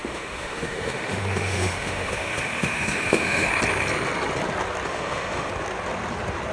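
OO-gauge model train with Hornby GWR coaches running past on sectional track, with no onboard sound fitted. The wheels roll on the rails with a string of clicks, and the noise grows louder around two and a half to three and a half seconds in as it passes close, then eases off.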